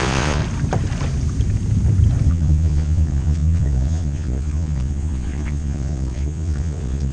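Wind buffeting an action-camera microphone on a kayak at sea, a steady low rumble, with water washing against the hull and scattered faint ticks.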